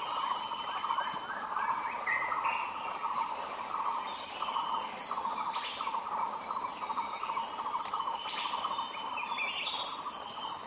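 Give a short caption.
Forest ambience.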